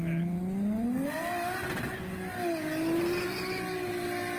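Toyota JZ-series straight-six revving up sharply about a second in, then held at high revs while the rear tyres spin in a smoky burnout, with a hiss of tyre noise.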